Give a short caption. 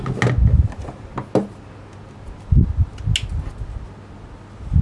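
Handling noise of craft wire being wrapped by hand around a wire pendant frame.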